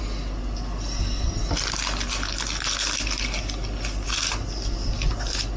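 Trading cards and plastic penny sleeves rustling and crinkling in gloved hands: a run of quick, scratchy rustles from about one and a half to four and a half seconds in, loudest around the middle, then a couple of short rustles.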